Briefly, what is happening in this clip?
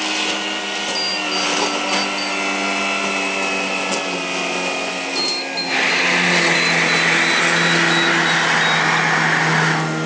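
CAT compact track loader running an Alpha Wolf XP heavy-duty brush cutter, mulching brush and small trees: a steady machine whine that steps down in pitch a few times, with many short sharp cracks of wood being cut.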